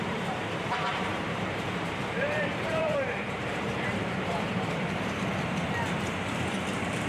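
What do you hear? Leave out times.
Fire engines rolling slowly past with their engines running, mixed with the voices of onlookers.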